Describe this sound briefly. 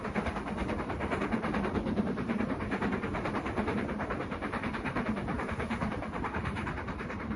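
BR Standard Class 4 tank steam locomotive 80136 working hard with a train, heard from a carriage window, its exhaust mixed with the steady running noise of the coaches on the track.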